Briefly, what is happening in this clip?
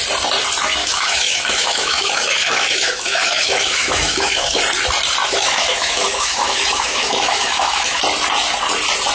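Water running steadily into a bathtub, with a few faint low thuds scattered through it.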